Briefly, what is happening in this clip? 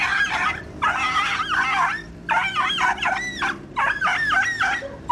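A stray dog caught in a landing net crying in distress.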